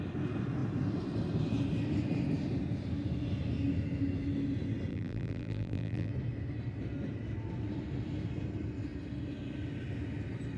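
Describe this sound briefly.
Double-stack container train's well cars rolling past: a steady rumble of steel wheels on rail.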